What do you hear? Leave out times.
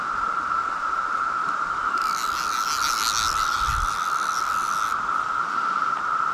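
A Brood X periodical cicada chorus: a steady, unbroken high drone.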